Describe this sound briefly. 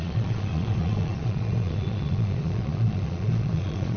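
A steady low hum and rumble of background noise with no distinct events.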